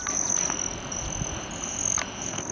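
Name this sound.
hummingbird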